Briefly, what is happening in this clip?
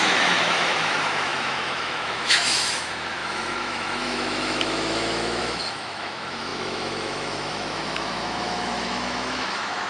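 Diesel semi tractor pulling a box trailer drives past, its engine pitch climbing and dropping in steps as it shifts up through the gears.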